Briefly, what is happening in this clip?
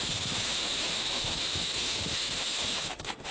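Straight edge dragged and scraped across a loose bed of sand-cement mortar to level a floor: gritty scraping and knocks.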